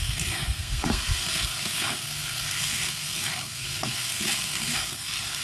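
Tomato wedges and green chillies sizzling in hot oil and spice paste in a metal kadai, stirred with a metal spatula that scrapes and knocks against the pan a few times, about half a second in and again about three and a half seconds in.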